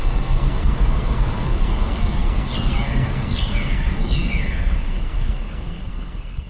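Outdoor ambience with a steady low rumble and hiss. In the middle a bird calls three times, each call a quick falling whistle. The sound fades out near the end.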